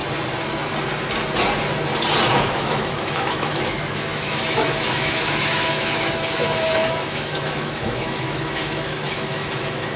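Long-reach demolition excavator running steadily while its attachment crunches and tears into the building's roof structure, with timber and rubble creaking and breaking. The crunching surges a couple of times, and a thin whine is heard for a few seconds midway.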